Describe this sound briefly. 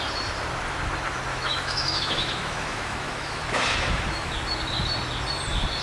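Birds chirping over a faint low rumble.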